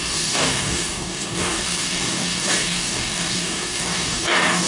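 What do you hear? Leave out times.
Wooden toy kitchen pieces being handled at a toy sink.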